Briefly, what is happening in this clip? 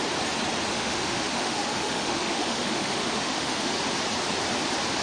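The Rhine Falls: the steady rush of a large waterfall's whitewater.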